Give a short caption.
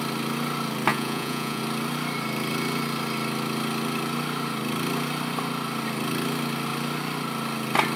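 The line trolley's small petrol engine runs steadily, driving the wheels through its hydraulic circuit. Its pitch wavers for a stretch in the first two-thirds. Three sharp clicks cut in.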